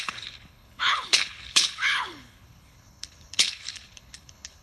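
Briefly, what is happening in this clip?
Toy cap guns firing a dozen or so sharp cracks at uneven intervals, mixed with children's short cries of pain.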